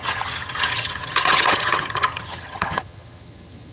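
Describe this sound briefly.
Hands handling and opening small plastic pots and a zippered pouch: a series of sharp plastic clicks and snaps.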